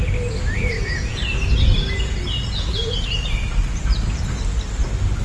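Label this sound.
birds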